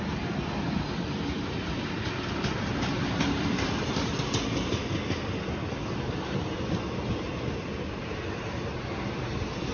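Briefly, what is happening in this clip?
Heritage steam-hauled passenger train rolling past with a steady rumble, its steel wheels clicking over the rail joints. Steam is hissing from the K-class steam locomotives as they pass.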